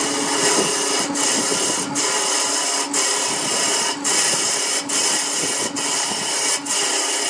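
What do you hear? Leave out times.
Wood lathe running while a turning tool cuts into a spinning block of laminated wood: a steady scraping hiss of the cut over the lathe's even whine.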